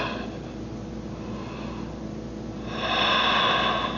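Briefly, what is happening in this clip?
A woman's audible breathing while holding a yoga pose.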